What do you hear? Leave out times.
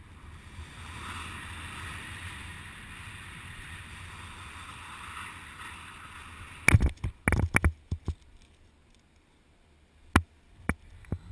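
Steady wind noise on the microphone during a BASE jump descent through cloud.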